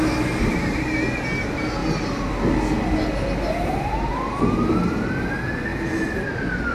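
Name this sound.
siren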